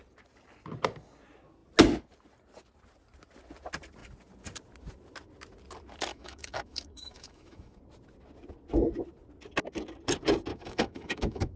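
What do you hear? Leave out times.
Scattered clicks, knocks and clatter from hand tools and handling while moving about.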